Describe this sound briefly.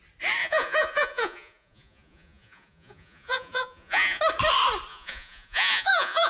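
A person laughing in bouts of quick repeated giggles.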